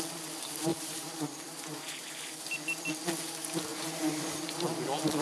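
A swarm of giant honey bees buzzing close by, a steady low drone with a few light knocks, the bees roused by their nest being cut for honey.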